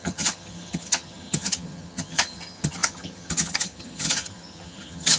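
Hand digging: a small tool scraping and striking dry earth in short, irregular strokes, about two a second, with a few longer scrapes and the loudest stroke near the end.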